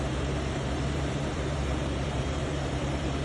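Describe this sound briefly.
Helicopter in flight, heard from inside the cabin: a loud, steady low hum of engine and rotor that does not change.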